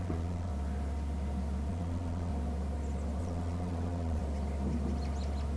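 A steady low hum, with a few faint, short high-pitched bird chirps about three seconds in and again near the end.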